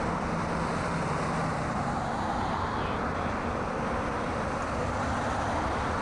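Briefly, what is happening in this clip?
Cars driving past on the road, a steady noise of tyres and engines.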